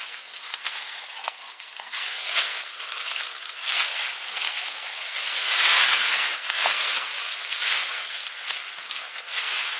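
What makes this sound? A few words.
rustling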